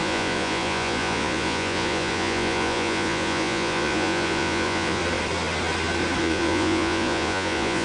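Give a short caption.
Steady mechanical hum of machinery with a constant droning tone and a hiss.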